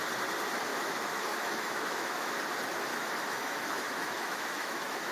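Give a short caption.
Heavy downpour.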